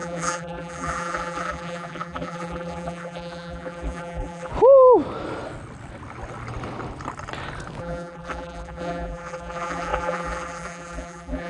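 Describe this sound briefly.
Small waves lapping and gurgling against a rocky shoreline, with wind on the microphone.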